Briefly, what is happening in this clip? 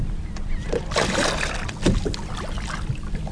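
Water lapping and slapping against a kayak's hull on choppy water.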